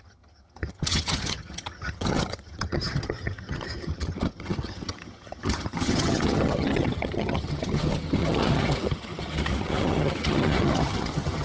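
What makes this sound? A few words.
brush rustling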